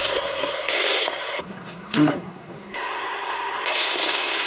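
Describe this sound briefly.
Steel parts being handled and fitted on a wooden workbench: two sharp metal clanks among short scraping and rasping noises, in choppy snatches that break off abruptly.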